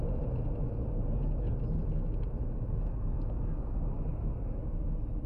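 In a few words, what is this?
windshield impact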